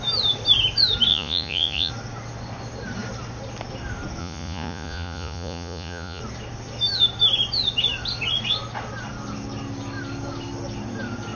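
Oriental magpie-robin singing two short phrases of quick, sweet whistled notes, one just after the start and another about six and a half seconds in. A softer call repeats steadily throughout, over a low steady hum.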